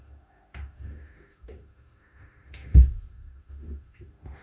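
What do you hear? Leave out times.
Shut-off valves on a water manifold being turned by hand: faint handling noises and small clicks.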